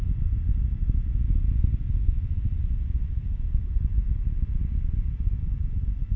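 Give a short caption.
Falcon 9 first stage's nine Merlin 1D engines burning, heard on board the rocket as a steady, fluttering low rumble, with a few faint steady whines above it.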